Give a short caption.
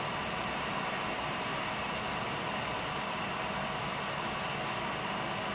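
Model freight train rolling past on layout track: a steady running hum of wheels on rail with a few steady tones.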